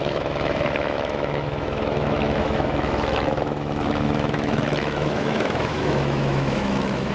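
Helicopter running steadily: a continuous engine-and-rotor drone with a low hum that holds its pitch.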